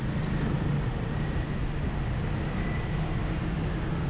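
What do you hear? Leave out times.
Steady city road traffic: vehicle engines running and passing.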